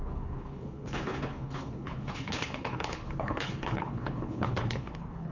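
Sticky scalded-flour dough (tangzhong) being stirred and pulled with a silicone spatula in a glass bowl. It makes a rapid, irregular run of sticky clicks and smacks, starting about a second in.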